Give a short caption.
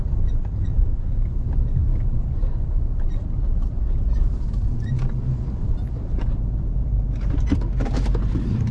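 Pickup truck driving on a dirt road, heard from inside the cab: a steady engine hum and tyre rumble.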